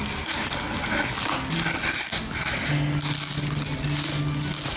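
Clear plastic film wrapped around a paper roll crinkling and tearing as scissors cut through it: faint, irregular rustles and snips.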